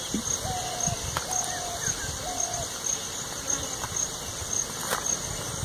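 Rural outdoor ambience dominated by an insect's high, pulsing trill repeating about twice a second, with four short, slightly falling whistled notes about a second apart in the first half. Low crackles and knocks from a wood fire being fed sticks sound underneath.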